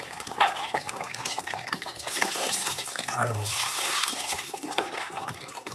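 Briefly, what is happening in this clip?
Water sloshing and splashing in steel bowls as hands rinse and rub a batch of small whole fish.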